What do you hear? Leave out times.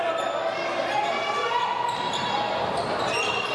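Live game sound of a basketball game in a school gym: a ball bouncing on the court under voices and crowd noise from the hall.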